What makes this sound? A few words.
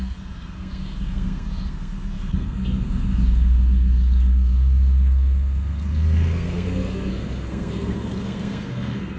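car engine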